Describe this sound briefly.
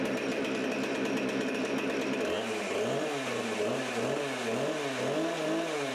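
Husqvarna Rancher 455 two-stroke chainsaw engine running steadily on a newly replaced carburetor.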